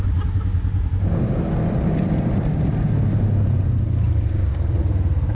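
Polaris RZR side-by-side engine running steadily under way on the trail, with a constant low hum. About a second in, the sound grows louder and rougher.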